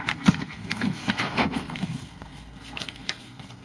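A sheet of paper being folded and creased by hand on a tabletop: irregular crinkling and rustling with sharp little taps, busiest in the first two seconds and sparser after.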